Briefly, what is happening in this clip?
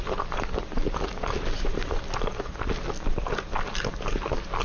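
Close-miked eating sounds of spicy stir-fried chicken feet: a dense, continuous run of wet, sticky clicks and small crunches as the saucy pieces are worked with wooden chopsticks and chewed.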